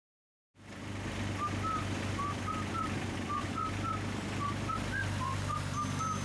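After a second of silence, a mini excavator's diesel engine starts to be heard running steadily as it digs. Over the engine comes a repeated short two-note whistle, a pair of notes every half second or so.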